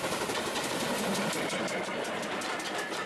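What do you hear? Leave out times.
Steam locomotive hauling a passenger train, growing louder as it approaches.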